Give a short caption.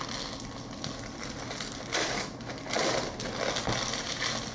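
Topps Chrome trading cards handled and sorted by hand: irregular sharp clicks and taps as cards are flicked and set down, over a steady crinkly rustle.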